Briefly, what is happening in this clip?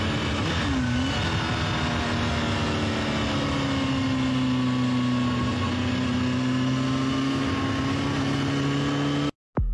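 Motorcycle engine accelerating through the gears.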